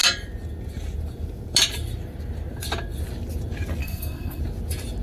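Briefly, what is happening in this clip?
Spanner clinking against the bolted wire clamps of a steel fence strainer post as they are tightened.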